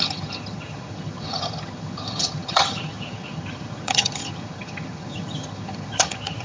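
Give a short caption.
An airsoft magazine being handled and reloaded with BBs.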